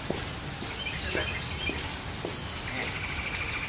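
Birds chirping, with a held high note near the end and a few faint footsteps on concrete as a man and dog walk.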